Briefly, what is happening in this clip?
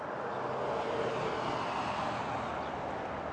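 Road traffic noise: a steady rush of passing cars with low engine hum.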